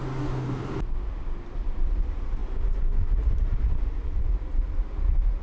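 City bus engine humming steadily for about a second, then a sudden change to a loud, heavy low rumble of a bus underway, engine and road noise with some wind on the microphone.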